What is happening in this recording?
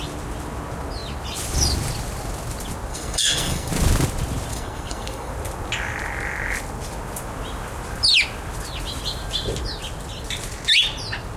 Wing flaps flying many bird feeder sparrows blue jays NOTL 181224
Winter birds at bird feeder, flying eating, calls, wide stereo spaced EM172s. Niagara-on-the-Lake.
wing, flying